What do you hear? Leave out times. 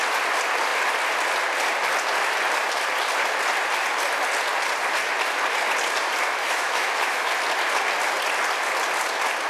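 Congregation applauding.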